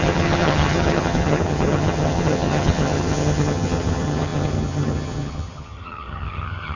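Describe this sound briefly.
Storm waves breaking over a sea wall and washing across a promenade, with strong wind buffeting the microphone as a loud, steady rush.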